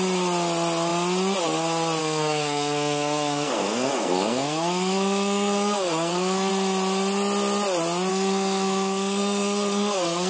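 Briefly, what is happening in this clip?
A modified-exhaust Husqvarna 125, a 40 cc two-stroke chainsaw, cutting through the trunk of a young rubber tree.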